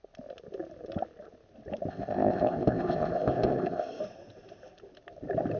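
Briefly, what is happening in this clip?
Scuba diver breathing through a regulator underwater.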